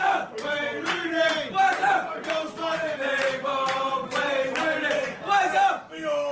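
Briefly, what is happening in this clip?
A group of male football supporters singing a loud, shouted chant together in a packed pub, with frequent sharp smacks cutting through it.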